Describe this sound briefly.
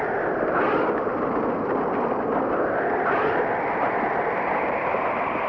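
Blizzard wind blowing steadily as a rushing noise.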